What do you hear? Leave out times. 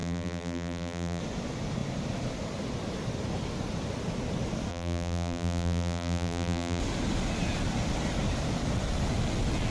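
Muddy flash-flood water rushing past in a loud, steady torrent, heaviest in the low rumble, carrying debris over a road after heavy rain.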